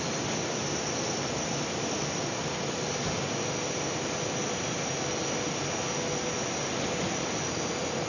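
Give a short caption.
Steady, even mechanical noise with a faint constant hum running underneath.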